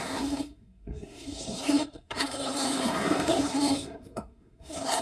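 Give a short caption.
Circle cutter's blade scraping round over paper in about four strokes with short pauses between. It is turned with light pressure, so it traces the circle without cutting through.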